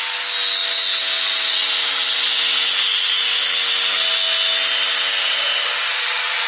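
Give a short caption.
Corded jigsaw cutting through a pine board.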